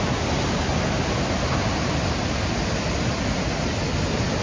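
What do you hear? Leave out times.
Whitewater of a large, fast river surging through a narrow rock gorge: a loud, steady rush of water.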